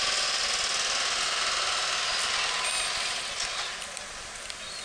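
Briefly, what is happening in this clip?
Steady outdoor hiss.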